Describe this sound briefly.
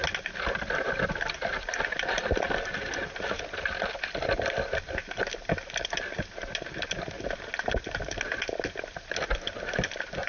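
Underwater sound picked up by a camera in a submerged crab net: a dense, irregular crackle of sharp clicks over a steady hiss.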